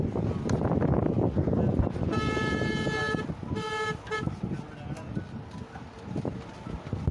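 A vehicle horn honks twice, a steady honk of about a second about two and a half seconds in and a shorter one just after. Underneath runs the continuous rumble of a vehicle driving on a rough mountain road.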